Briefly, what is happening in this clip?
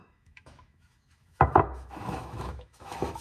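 Handling noise close to the microphone.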